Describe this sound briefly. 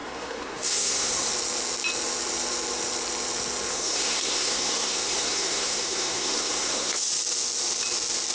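Shrimp sizzling in hot coconut oil in a cast-iron skillet as they are laid in with metal tongs.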